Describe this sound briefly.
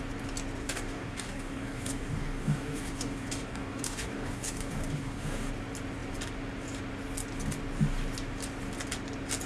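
Foil wrapper of a Panini Mosaic basketball card pack being handled and torn open by hand.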